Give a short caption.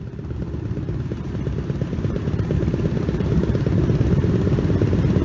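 Truxor T50 amphibious reed cutter's engine running steadily as the machine drives through the canal, its tracks churning the water.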